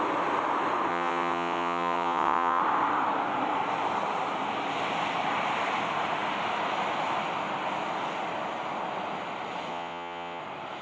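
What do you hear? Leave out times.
Boeing 737-800's CFM56-7B jet engines running at low power as the airliner rolls past and turns away.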